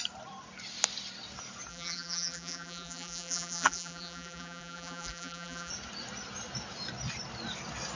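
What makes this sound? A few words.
ambience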